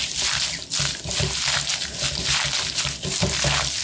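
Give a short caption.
Gloved hand squishing and tossing dried pollack strips and bellflower root through a sticky red chili-paste dressing in a glass bowl.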